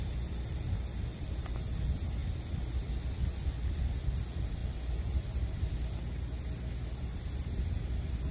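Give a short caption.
A loud midsummer chorus of cicadas, a continuous high-pitched drone.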